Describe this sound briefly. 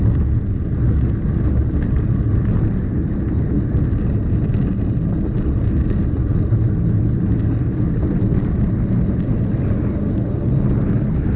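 Steady low rumble of a mountain bike rolling down a dirt and gravel road, with wind buffeting the bike-mounted microphone and the tyres crunching over the surface.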